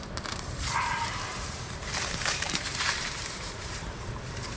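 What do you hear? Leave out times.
Crunching and rustling of dry soil and plant roots being torn out of hard, packed ground.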